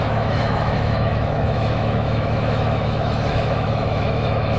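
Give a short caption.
John Deere 8R tractor's diesel engine running steadily under load while pulling a field cultivator through the soil, a constant low hum.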